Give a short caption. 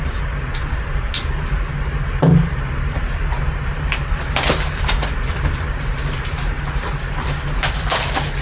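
Plastic shrink wrap being cut and torn off a sealed cardboard trading-card box.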